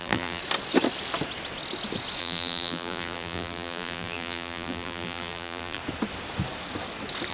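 Forest chorus of insects and frogs: steady high-pitched buzzing with trills that come and go, the loudest swelling about two and a half seconds in, and a few scattered sharp clicks. The sound cuts off suddenly near the end.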